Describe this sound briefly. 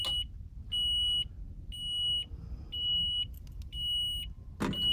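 Motorized shopping cart's reverse warning beeper.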